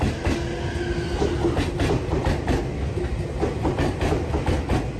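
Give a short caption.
JR 255-series electric multiple unit rolling by, its wheels clattering over rail joints and points in a long run of clicks.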